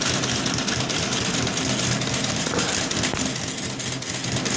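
Small electric motor of a construction-kit model helicopter running steadily, whirring as it drives the rotor through its plastic gears. Two light clicks about three seconds in, the second sharper.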